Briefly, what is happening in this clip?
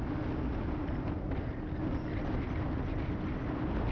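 Wind rushing over the camera microphone on a fast bicycle descent at about 40–45 km/h, with a steady hum underneath.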